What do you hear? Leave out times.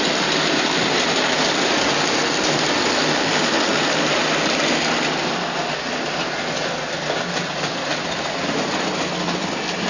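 Märklin model trains running on the layout.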